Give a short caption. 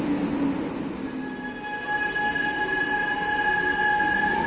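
Chennai Metro train pulling into the platform, its motor whine falling in pitch as it slows to a stop.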